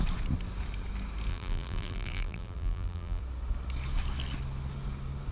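Shimano Core baitcasting reel being wound in while fighting a hooked fish, with short bursts of reel noise over a steady low rumble.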